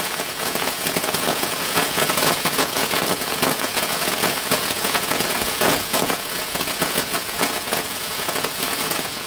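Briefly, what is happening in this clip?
A lump of white phosphorus catching fire on its own in air and burning, with a dense crackling hiss full of sharp pops.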